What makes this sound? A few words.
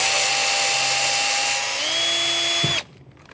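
cordless drill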